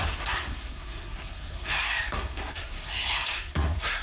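A handful of thumps and knocks from fruit being tossed and handled over a cutting board. The loudest is a deep thud about three and a half seconds in.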